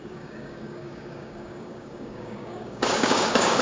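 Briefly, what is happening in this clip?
Low background hum.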